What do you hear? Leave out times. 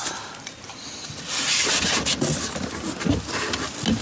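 A knife blade cutting into a cardboard box.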